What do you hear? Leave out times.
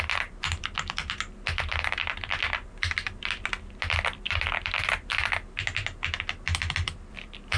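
Typing on a Chilkey ND75 mechanical keyboard with EF Dopamine Blue switches in an O-ring mount.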